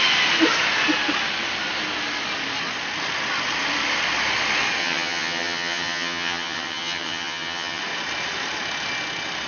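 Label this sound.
train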